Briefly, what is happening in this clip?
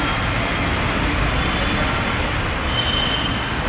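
Steady rumble of busy city street traffic, with a few faint, brief high-pitched tones over it.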